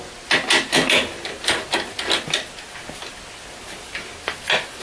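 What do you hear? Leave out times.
Four-jaw lathe chuck being tightened onto a pine blank with a T-handle chuck key: a string of irregular metal clicks and knocks.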